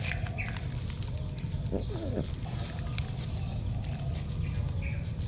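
Birds chirping faintly a few times over a steady low outdoor rumble, with a short scuff near the end.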